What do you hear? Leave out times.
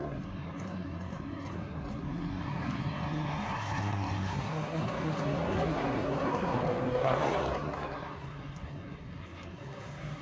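Cars lapping a road course, engines pulling hard with their pitch climbing as they accelerate.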